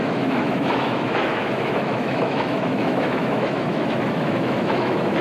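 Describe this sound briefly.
Passenger train in motion: a steady rumble with the clatter of wheels on the rails.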